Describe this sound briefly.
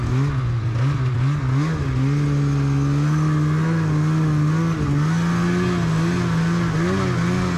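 Snowmobile engine running as the sled rides along a trail, its pitch wavering up and down with the throttle.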